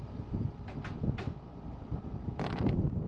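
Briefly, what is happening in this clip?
Gusting wind buffeting the microphone over a steady mechanical hum of rooftop HVAC equipment.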